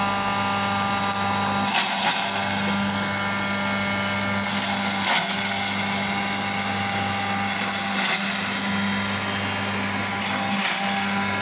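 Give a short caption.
A 3 HP commercial gravy machine running steadily with a constant electric-motor hum as whole onions are pushed down its feed hole with a wooden pusher and ground to paste. A few brief knocks stand out.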